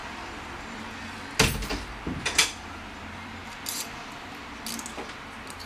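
Small plastic and metal 3D-printer parts handled and knocked together during assembly: a loud rattling clatter about one and a half seconds in, a second shorter one a moment later, then a few light clicks.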